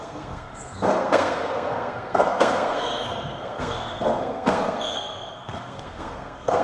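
UK racketball rally on a squash court: the ball cracking off racket strings and the walls in sharp hits, mostly in close pairs, each echoing round the court. Short high squeaks from court shoes on the wooden floor fall between the hits.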